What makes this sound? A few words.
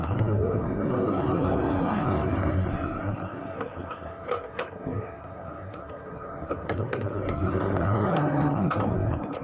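printer tray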